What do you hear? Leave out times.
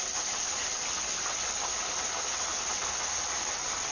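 Curry leaves and mustard seeds frying in hot oil in a clay pot: a steady sizzling hiss.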